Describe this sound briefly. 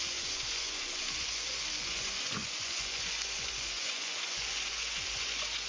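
Cabbage and other vegetables sizzling steadily in lard in a frying pan over low heat as they are stirred with wooden chopsticks, with a few light clicks of the chopsticks against the pan.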